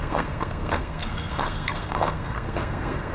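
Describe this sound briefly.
Close-miked chewing and biting of a mouthful of chicken and rice, a steady run of short, wet mouth clicks.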